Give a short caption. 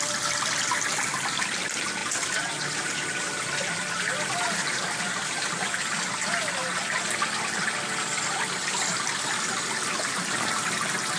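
Backyard pond water trickling steadily.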